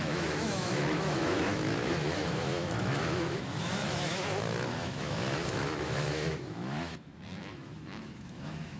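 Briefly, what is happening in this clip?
Motocross dirt bikes' engines revving up and down as they race on a dirt track: first mostly one bike rising and falling in pitch.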